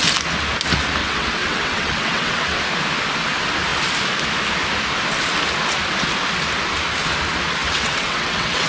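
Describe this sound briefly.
Steady rushing hiss of water, constant in level.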